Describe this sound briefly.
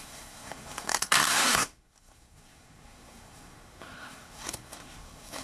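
Scissors snipping slowly through the quilted nylon shell and padding of a puffer coat, with crinkly rustling of the nylon between cuts.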